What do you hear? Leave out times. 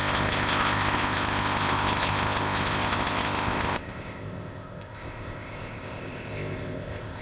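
1994 Kenworth T800 truck tractor's diesel engine idling steadily, heard up close under the open hood.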